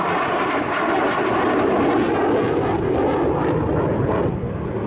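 KAI T-50 Golden Eagle jet trainer in flight, its single General Electric F404 turbofan making a loud, steady jet rush that drops in level about four and a half seconds in.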